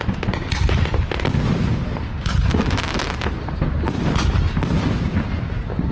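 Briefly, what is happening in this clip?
Fireworks display.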